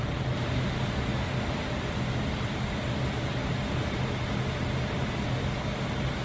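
Steady flight-deck noise of an Airbus airliner on approach: an even rush of airflow with a low, constant hum.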